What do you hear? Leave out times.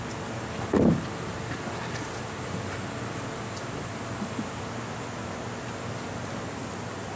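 Handling knocks on a jet ski.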